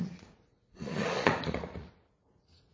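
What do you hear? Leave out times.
Aluminium Honda C90 engine casings being handled and set down on a workbench: a series of irregular thuds and knocks with rubbing and scraping.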